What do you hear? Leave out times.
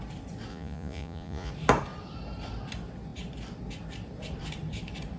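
Scissors cutting through the hard, dry husk of a mango stone: faint small snipping clicks.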